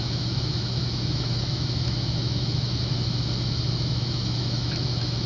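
A steady low hum, with a few faint, sparse ticks from a hook pick and tension wrench working the pins of a six-pin lock cylinder during single-pin picking.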